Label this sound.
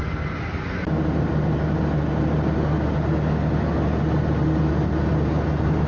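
machinery hum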